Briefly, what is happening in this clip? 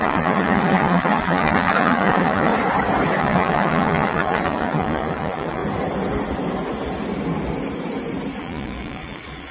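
5-inch gauge Sweet Pea live-steam locomotive running along the track under steam: a rapid exhaust beat with steam hiss.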